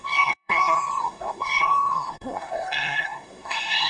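A cat meowing repeatedly: about five high, drawn-out meows in quick succession, each bending in pitch. The fourth is lower and rises.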